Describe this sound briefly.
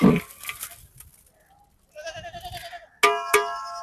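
A long metal ladle knocks and clanks against large aluminium cooking pots.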